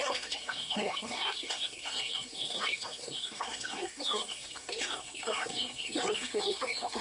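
A flock of young Indonesian kampung chickens clucking and calling over one another in a dense, continuous stream of short high calls, excited by freshly poured feed.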